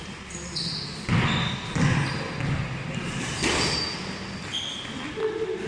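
Boxing gloves landing punches during sparring: a few sharp thuds, the loudest about one and a half seconds in, again half a second later and about three and a half seconds in.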